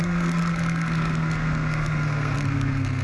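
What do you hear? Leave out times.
Kawasaki Ninja motorcycle engine running under way.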